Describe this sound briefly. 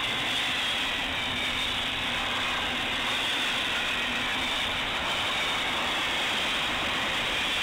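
Double-stack intermodal freight train's container well cars rolling past close by: a loud, steady noise of steel wheels running on the rails.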